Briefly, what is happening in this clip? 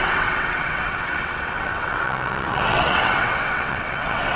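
Cars passing one after another on an interstate highway, each a whoosh of tyre and engine noise that swells and fades.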